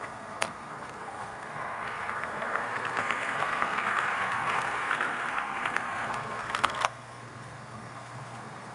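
HO-scale model freight train, an EF81 electric locomotive hauling Koki 50000 container flatcars, running past on Kato Unitrack: the rolling noise of wheels and motor swells as it passes close, with small clicks as the wheels cross the rail joints. The sound cuts off suddenly about three-quarters of the way through.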